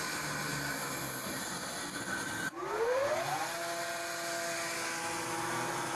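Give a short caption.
Horizontal band sawmill running: its motor and band blade hum steadily.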